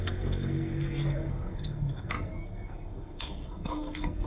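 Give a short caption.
Scattered light plastic clicks and taps from a spring-mounted cat toy as a cat bats its ball on a string.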